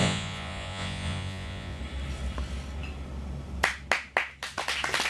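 A loud hiss dies away just after the start, leaving a steady low hum; about four seconds in, a few separate hand claps start and quickly thicken into applause.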